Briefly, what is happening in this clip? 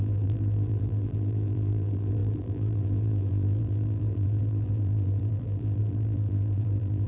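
Cabin noise of a Sukhoi Superjet 100's PowerJet SaM146 turbofan engines in the climb after takeoff: a steady, loud low drone with several constant tones above it.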